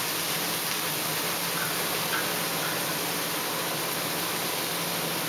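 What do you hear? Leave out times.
Vegetables frying in oil in a hot wok: a steady, even sizzling hiss, with a faint low hum beneath it.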